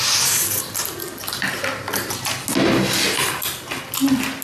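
People slurping and chewing chow mein noodles, with scattered small clicks and a louder slurp about two and a half seconds in.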